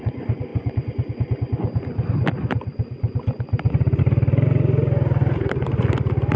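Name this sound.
motorcycle engine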